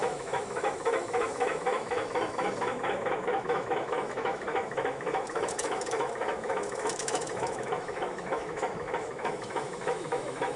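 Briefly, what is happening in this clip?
Small geared electric motor of a working model crane running with a fast, even clicking as it winches its grab bucket.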